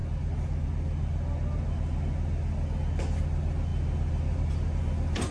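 Diesel engine idling: a steady, even low drone. A sharp click sounds about two and a half seconds in, and two more come close together near the end.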